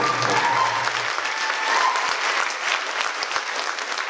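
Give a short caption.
Audience applauding, a dense patter of many hands clapping.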